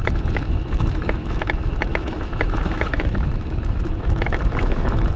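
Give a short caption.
Mountain bike riding fast down a dirt trail: tyres rolling over dirt, with the bike rattling and clattering over bumps and wind buffeting the chest-mounted microphone.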